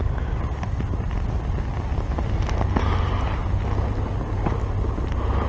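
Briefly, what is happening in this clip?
A small fire of dry grass and twigs being lit and tended, with faint scattered crackles and the handling of sticks, over a steady low rumble.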